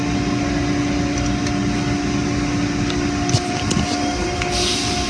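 Automatic tunnel car wash machinery running with a steady hum and drone, heard from inside the car. There is a single knock about three and a half seconds in, and a short hiss about a second later.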